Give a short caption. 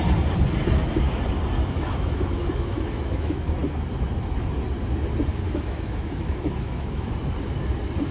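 Passenger carriages hauled by a GBRf Class 66 diesel locomotive rolling past at close range.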